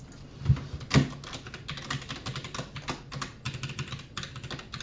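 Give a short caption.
Typing on a computer keyboard.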